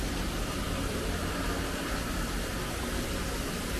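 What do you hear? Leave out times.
Steady city street ambience: a constant low rumble with a hiss over it, and no single event standing out.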